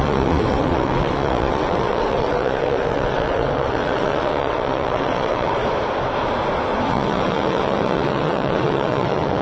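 Rocket engine firing on a static test stand during a hot-fire test: a loud, steady rushing noise with no break.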